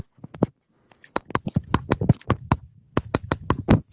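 Fingers tapping on a phone held close to the microphone: a few sharp clicks, then quick irregular runs of taps, about six or seven a second, with a short break near three seconds in.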